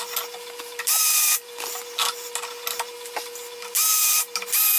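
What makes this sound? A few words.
metal scraping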